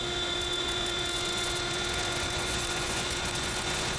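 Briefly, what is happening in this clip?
Parkzone F-27Q Stryker's electric motor driving its pusher propeller.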